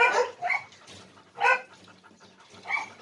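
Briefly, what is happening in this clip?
Dog barking.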